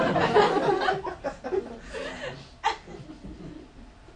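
Audience laughing, loudest at the start and dying away over a few seconds, with one sharp tap about three seconds in.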